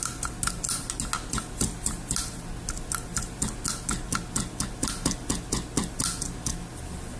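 An irregular run of small, sharp clicks and taps, about three a second, from fly-tying tools being handled, stopping about a second before the end.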